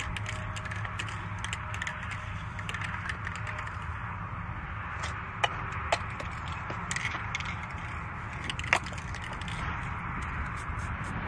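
Wind buffeting the microphone as a steady low rumble, with scattered light clicks and rattles throughout, a few sharper ones about five and a half and eight and a half seconds in.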